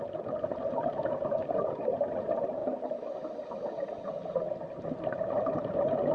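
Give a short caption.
Steady underwater gurgling and bubbling water noise, strongest in the low middle.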